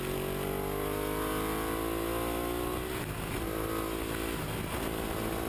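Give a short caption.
Ducati 1198R superbike's L-twin engine heard from a camera mounted on the bike at speed.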